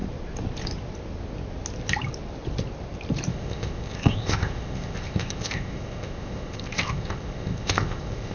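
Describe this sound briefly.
Young Eurasian coot bathing in a shallow plastic tray of water, splashing and flicking water in irregular bursts. Now and then a chick gives short high peeping calls.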